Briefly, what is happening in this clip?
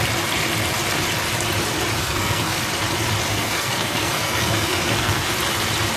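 Chicken pieces sizzling steadily as they fry in a pan, coated in sauce.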